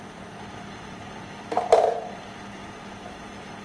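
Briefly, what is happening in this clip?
Philips induction cooktop running under a steel pot of water heating for the boil, with a steady fan hum and a constant low electrical drone.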